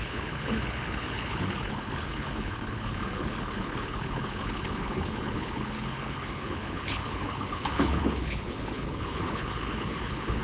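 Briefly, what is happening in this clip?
Heavy multi-axle lorry's diesel engine running at low speed as the truck crawls over rutted mud.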